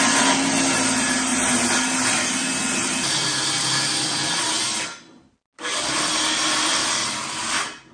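Cordless circular saw cutting a thin strip off the bottom edge of an old painted wooden door, running steadily. It stops abruptly about four and a half seconds in, runs again for about two seconds, then stops.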